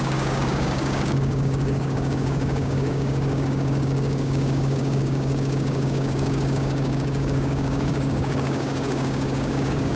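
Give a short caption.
Helicopter rotor and turbine noise heard from on board: a loud, steady drone with a constant low hum.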